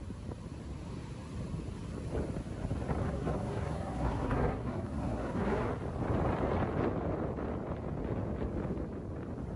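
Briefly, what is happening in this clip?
Strong storm wind buffeting the microphone in gusts, over the steady noise of heavy surf breaking.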